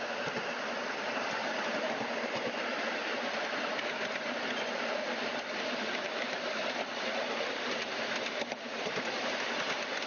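Ride-on miniature railway train running along the track: a steady rumble and rattle of the cars' wheels on the rails, with scattered sharp clicks.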